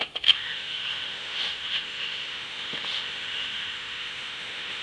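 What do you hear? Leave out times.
K'NEX four-wheel-drive monster truck's motor and plastic gear drivetrain whirring steadily as it drives.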